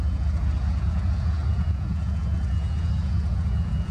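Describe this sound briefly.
Diesel locomotive engines rumbling steadily at a low pitch, with a faint high tone that comes and goes.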